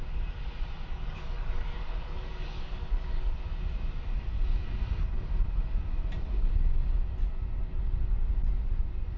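Boeing 737-900's CFM56-7B jet engines on final approach with gear down: a steady, loud deep rumble with a faint even whine over it.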